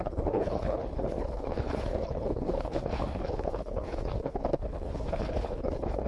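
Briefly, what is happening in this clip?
Mercury outboard motor running steadily at speed, with wind buffeting the microphone and water rushing past the hull.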